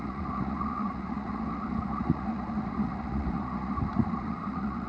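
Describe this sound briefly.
Steady muffled underwater drone picked up by a camera filming below the surface, with a few faint clicks.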